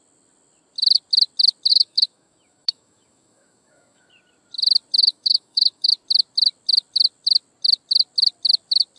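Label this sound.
insect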